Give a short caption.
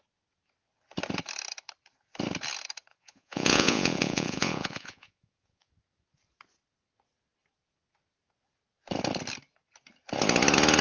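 Husqvarna 450e two-stroke chainsaw cold-started by pull cord. A few short bursts from the starting attempts come first.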